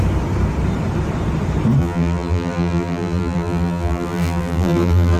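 Steady low rumble of background noise, like distant traffic, with one brief low sound about two seconds in.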